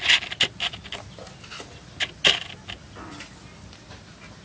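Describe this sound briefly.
Light, sharp clicks and taps from hands handling a forged steel carving chisel with a wooden handle, about eight in all and irregularly spaced, over a steady low background hum.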